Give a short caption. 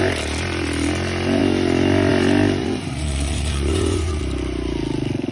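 Motorcycle engine running on the move, its note rising and falling with the throttle as it rides along a dirt trail.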